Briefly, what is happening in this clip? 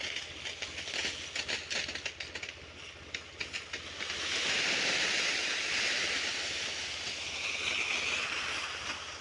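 A load of corn cobs tipping out of a trolley and pouring onto a pile.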